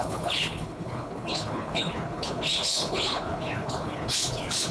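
Small birds chirping in short, high calls, about eight times in clusters, over a steady low background hum.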